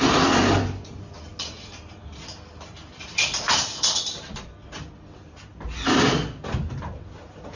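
Installation work noises at ductwork from a stepladder: three bursts of scraping and clattering, about half a second in, around three and a half seconds in and about five and a half seconds in, and a short knock near the end as the ladder is climbed.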